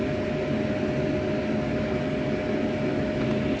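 Steady background hum and hiss with a thin steady tone running through it, and one faint click near the end.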